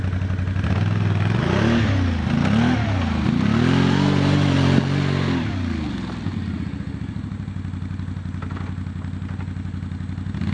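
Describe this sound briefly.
Can-Am Outlander L 570 XMR ATV's V-twin engine revving up and down in three long surges, settling back to a low idle between them, as the quad pulls through mud.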